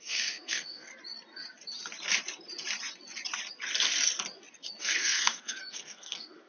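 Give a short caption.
Flat plastic weaving wire rustling and scraping as it is pulled and tucked through the knots of a woven cup, in irregular bursts with short squeaks of plastic rubbing on plastic.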